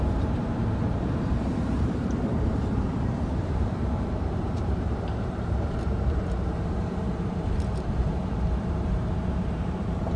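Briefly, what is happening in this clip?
Steady low road and engine rumble heard from inside a moving car's cabin, with a few faint ticks.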